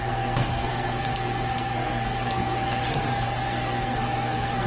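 A steady low hum with a faint constant whine above it, with a few faint clicks of a computer mouse scattered through it.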